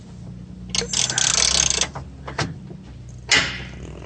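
Metal parts and a hand tool scraping and clicking as a part is worked into place and bolts are fitted, with a few sharp clicks in the second half, the loudest about three and a half seconds in.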